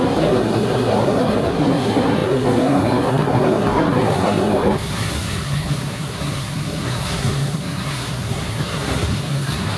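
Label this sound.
ferry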